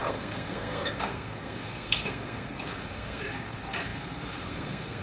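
Meat sizzling steadily on a tabletop yakiniku grill, with a few faint clicks.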